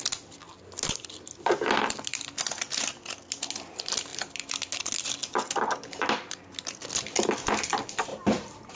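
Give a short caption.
Plastic battery packaging being torn and pried open by hand.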